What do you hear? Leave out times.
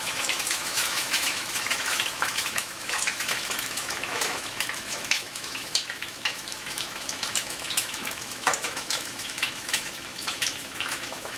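Eggs frying in hot oil in a skillet, sizzling with many sharp crackles and pops. The sizzle starts suddenly as the first egg drops into the pan.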